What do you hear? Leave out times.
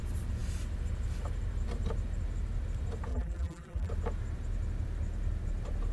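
2005 Chevrolet Silverado 2500HD's engine idling, a steady low rumble heard from inside the cab.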